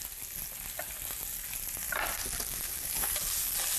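Diced sweet potato and red pepper frying in a pan with a steady sizzle, stirred with a spatula that scrapes and clicks against the pan, with one sharp knock about halfway.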